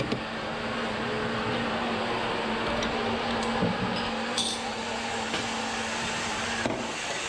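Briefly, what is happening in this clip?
Espresso bar at work.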